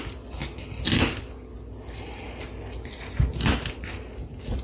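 Snips crunching through a bass's dorsal fin spines, heard as a handful of separate crunches, the loudest about a second in.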